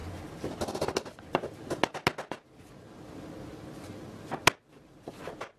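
Sapele door rail and stile joint being pushed together: a short scraping rush of wood sliding, then a run of small sharp wooden clicks and knocks, and one sharper knock a little over four seconds in.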